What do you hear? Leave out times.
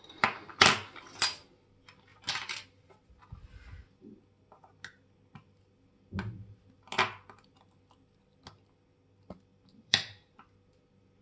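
Irregular sharp clicks and taps of small metal watchmaker's tools and parts handled on a watch.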